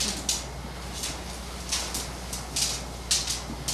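Long flexible tubing scraping and rubbing in a series of short, irregular scrapes as it is bent and pulled through itself to tie a trefoil knot, over a steady low hum.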